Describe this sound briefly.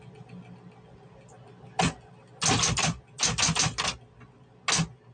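1960s Smith Corona electric typewriter being typed on.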